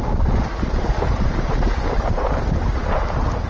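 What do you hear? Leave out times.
Steady wind buffeting the camera microphone at riding speed, over the rumble of mountain-bike tyres rolling on a dirt road.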